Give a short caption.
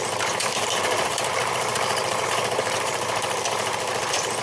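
Film projector running.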